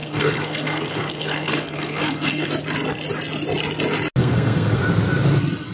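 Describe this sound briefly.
Roadside street noise with an engine running steadily.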